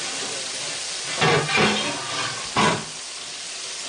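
Chicken thighs frying in oil in a cast-iron skillet: a steady sizzle, with two louder bursts about one and two and a half seconds in.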